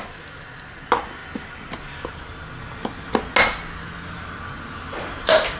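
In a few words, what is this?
clicks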